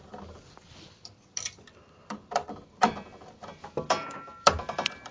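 Screwdriver turning terminal screws on stranded wires in a small metal breaker box, with irregular clicks and metal scrapes as the wires are pushed around and the screws retightened.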